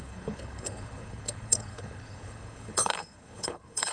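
Metal hand tools clinking against each other and the steering box: light taps, then two sharp clinks about three and four seconds in, over a steady low rumble.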